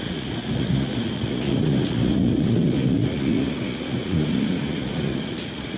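Heavy rain falling steadily, with a low rumble of thunder that builds to its loudest about two and a half seconds in and then eases off.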